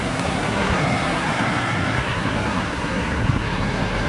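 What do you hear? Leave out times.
Road traffic.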